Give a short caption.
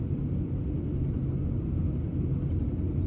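Airbus A350-900 taxiing, heard from inside the passenger cabin: a steady low rumble of its Rolls-Royce Trent XWB engines at taxi power and the rolling airframe.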